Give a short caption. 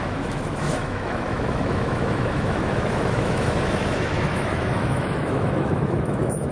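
Scania R650 timber truck's V8 engine running under way, with its snow-chained tyres on a snowy road.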